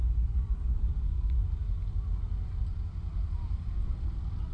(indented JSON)
{
  "title": "Glenshire, York, UK - Motorcycle Wheelie World Championship 2018 ...",
  "date": "2018-08-18 14:00:00",
  "description": "Motorcycle Wheelie World Championship 2018 ... Elvington ... Standing start 1 mile ... open lavalier mics clipped to sandwich box ... very blustery conditions ... positioned just back of the timing line finish ... all sorts of background noise ...",
  "latitude": "53.93",
  "longitude": "-0.98",
  "altitude": "16",
  "timezone": "Europe/London"
}